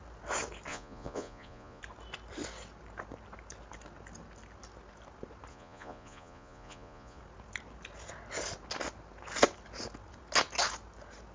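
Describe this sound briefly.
Close-miked eating of oily mutton curry: steady chewing and wet mouth clicks.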